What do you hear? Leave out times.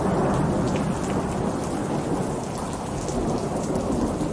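Rainstorm: steady rain with rolling thunder.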